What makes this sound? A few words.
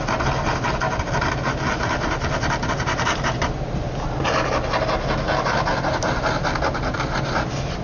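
pen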